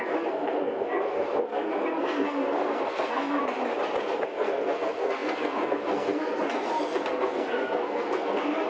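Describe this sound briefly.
Steady running noise of an Ichibata Electric Railway train heard from inside the carriage: the rumble of wheels on rail, with clicks from the rail joints.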